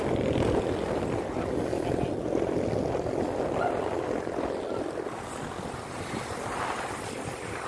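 Wind buffeting the microphone of a camera carried on a moving road bike: a steady low rush that flickers unevenly, easing a little past the middle.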